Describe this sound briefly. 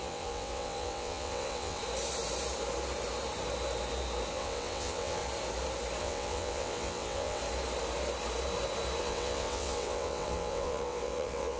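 Rotary veneer peeling machine running while it peels a log into core veneer for plywood.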